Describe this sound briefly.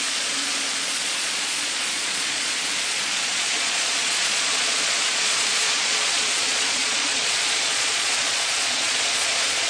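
N-scale model trains running on the layout's track.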